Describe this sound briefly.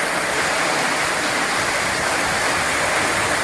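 River water rushing steadily through a gap in a low stone dam and splashing over the rocks below, a constant hiss of white water.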